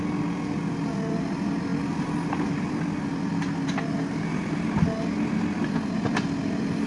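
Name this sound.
backhoe loader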